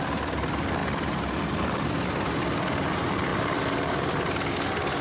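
Light helicopter hovering low overhead: loud, steady rotor and engine noise with a fast low beat of the blades.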